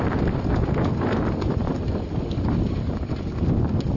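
Wind buffeting an action camera's microphone: a loud, uneven low rumble in a breeze of about 15 knots.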